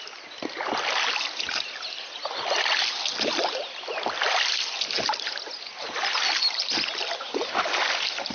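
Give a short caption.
Small boat being moved by hand through water.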